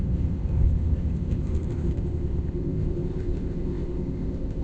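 Airliner cabin noise while taxiing: a steady low rumble from the jet engines at idle and the rolling aircraft, with a constant hum.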